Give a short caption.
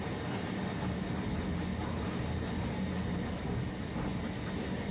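Cable-hauled Great Orme tramcar running steadily down its rails, a continuous low rumble with a few faint clicks, heard from inside the open-sided car.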